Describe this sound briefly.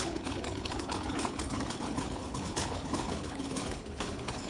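A Siamese-type cat crunching dry kibble close to the microphone.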